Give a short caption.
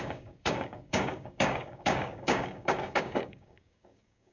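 A hand tool striking wood or bamboo in a steady series. Two lighter knocks come first.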